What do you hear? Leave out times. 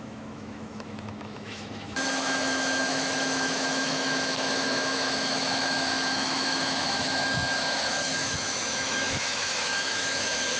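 A few light clicks.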